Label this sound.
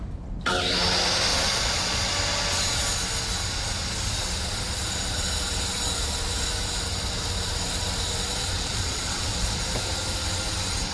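table saw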